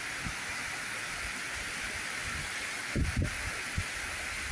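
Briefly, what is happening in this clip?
Heavy rain falling in a steady hiss. Short low thuds sound against the microphone now and then.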